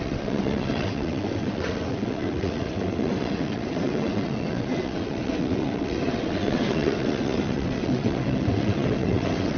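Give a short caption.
BNSF freight locomotive's air horn sounding for a grade crossing in blasts.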